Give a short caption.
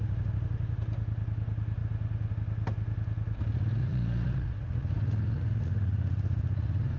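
ATV engine running while riding.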